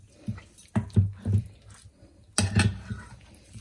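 Metal spoon mixing raw chicken pieces with yogurt and spices in a glass bowl: wet squelching broken by several sharp knocks and scrapes of the spoon against the glass.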